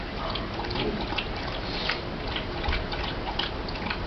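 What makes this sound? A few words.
clicks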